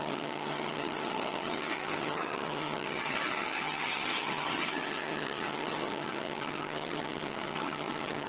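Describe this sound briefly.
Forging-shop noise as red-hot steel is worked under a heavy forging press.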